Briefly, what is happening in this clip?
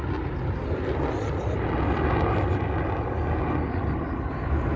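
Jet aircraft flying overhead in formation.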